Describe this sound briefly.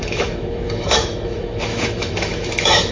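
A paper butter wrapper being peeled and rustled over a stainless steel mixing bowl.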